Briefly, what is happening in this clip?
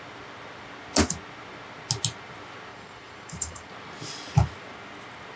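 Computer mouse clicking.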